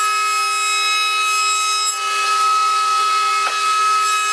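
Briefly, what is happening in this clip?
Table-mounted router running with a steady high whine while an MDF box is fed past the bit.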